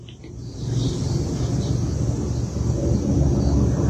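A low, steady rumbling noise that fades in during the first second and then holds.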